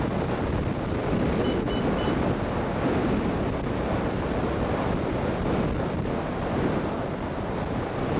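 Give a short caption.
Wind buffeting the microphone of a camera moving along a road.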